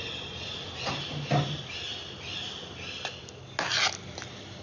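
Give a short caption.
Kitchen clatter: metal utensils clinking and knocking against pots and dishes.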